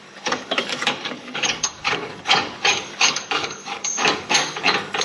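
Irregular run of metallic clicks and knocks, about four or five a second, some with a faint ring, from hand tools working on an aftermarket upper control arm and its bolt as it goes into its mount on a Ford Ranger's front suspension.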